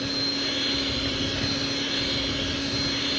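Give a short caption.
Electric hand mixer running, its twin beaters whipping a thick yeast batter in a metal bowl.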